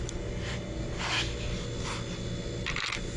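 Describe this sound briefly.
A hard plastic glucose-meter carrying case being handled and opened.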